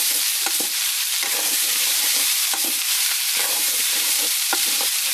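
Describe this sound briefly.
Food sizzling loudly in hot oil in a pan while it is stirred, with irregular scraping strokes of the spoon against the pan.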